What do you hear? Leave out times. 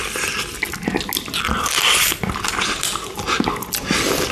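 Close eating sounds of soy-sauce marinated raw crab: crab shell crunching and being bitten, chewing, and spoons clinking against ceramic rice bowls, in irregular clicks and short bursts throughout.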